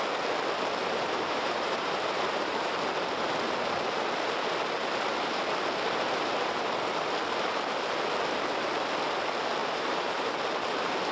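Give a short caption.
Steady, even rushing noise inside the cabin of a moving car, picked up by a dashcam microphone: road and tyre noise with no engine note standing out.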